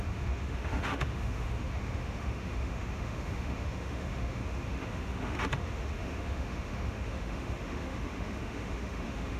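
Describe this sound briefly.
Steady low rumble of a car's engine and tyres on a wet road, heard from inside the cabin.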